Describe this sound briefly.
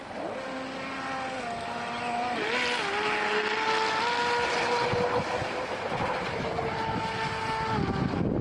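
Brushless electric RC speedboat on a 4S LiPo, driven by an Eachine SS 200A ESC, running hard: a motor whine that climbs and falls in pitch with the throttle in about five loud runs, over the hiss of the hull's spray.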